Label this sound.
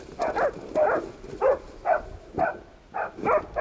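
dog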